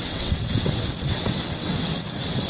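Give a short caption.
Evening insect chorus.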